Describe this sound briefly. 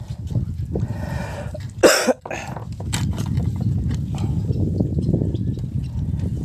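Low, uneven rumble of wind on the microphone in an open boat, with scattered small clicks and knocks from handling the rod and boat.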